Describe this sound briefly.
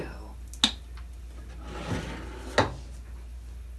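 Handling sounds at a gas stove.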